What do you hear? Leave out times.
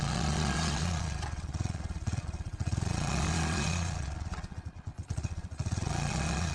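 Motorcycle engine revved repeatedly.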